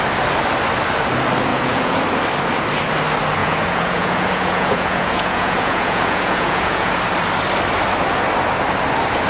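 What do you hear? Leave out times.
Steady rushing noise with a vehicle engine's low hum underneath.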